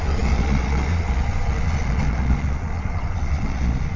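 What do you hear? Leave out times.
Horn of an EMD GL18B diesel locomotive.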